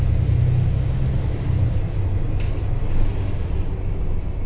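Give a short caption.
City transit bus running along the street: a steady low engine and road rumble, with a couple of faint clicks.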